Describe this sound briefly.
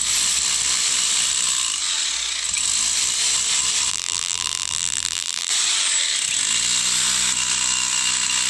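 Electric hammer drill running continuously against the old concrete foundation, chipping it away.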